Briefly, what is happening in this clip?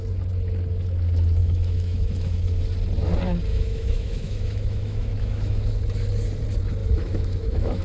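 A motor running with a steady low hum.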